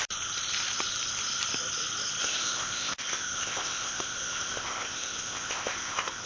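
Night chorus of insects and frogs calling steadily, with many faint short ticks scattered through it. The sound cuts out for an instant twice.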